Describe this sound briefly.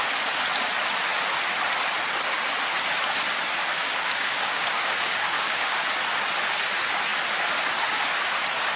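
Steady rain falling, an even hiss with occasional individual drops ticking louder.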